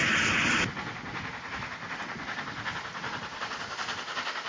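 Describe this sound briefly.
Double-headed NSW standard goods 2-8-0 steam locomotives hauling a passenger train.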